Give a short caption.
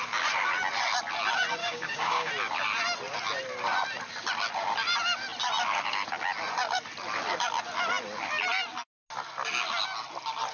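A large flock of greater flamingos calling together in a dense, continuous goose-like honking and gabbling chorus.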